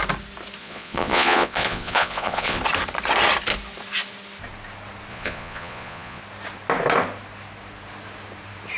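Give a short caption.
Clattering of handled objects: a plastic O-ring assortment case being set down and opened.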